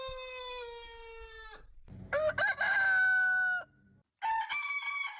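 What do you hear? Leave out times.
Roosters of different breeds crowing one after another, about ten crows in all, each a multi-syllable cock-a-doodle-doo, with abrupt cuts between birds.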